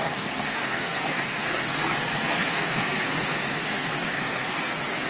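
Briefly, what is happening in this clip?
Waterfall plunging into a rock pool.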